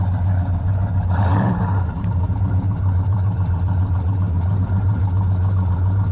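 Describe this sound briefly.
1970 Pontiac GTO Judge's 455 HO V8 idling through its vacuum-operated exhaust.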